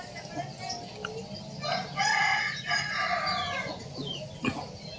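A rooster crowing once, faintly, about two seconds in, with a few small bird chirps and one sharp tick near the end.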